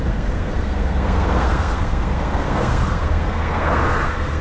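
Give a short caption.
Volvo FH 460 truck under way, its 13-litre inline-six diesel and the road making a steady low drone.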